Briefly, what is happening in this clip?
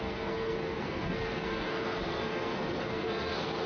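Airbus A321neo jet airliner with Pratt & Whitney PW1100G geared turbofan engines on final approach: a steady rush of engine noise with a constant hum running through it.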